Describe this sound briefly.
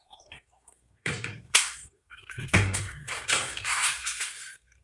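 Plastic toy truck handled and pushed on a tile floor: scattered knocks and brief scrapes in the first part.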